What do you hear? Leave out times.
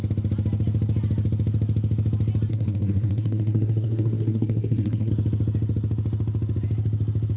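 Yamaha Aerox 155's single-cylinder four-stroke engine idling steadily and loudly through an aftermarket HGM slip-on muffler on a stainless pipe.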